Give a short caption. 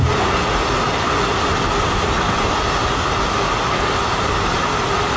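Freight trains of container and tank-container wagons rolling past: steady wheel-on-rail rolling noise with faint whining tones and a few low thumps.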